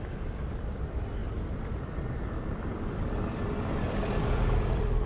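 Road traffic: a motor vehicle going by, its noise building slowly over about five seconds, with a faint steady engine hum in the second half.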